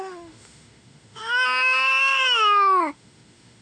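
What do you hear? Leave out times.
Orange tabby queen in labour yowling.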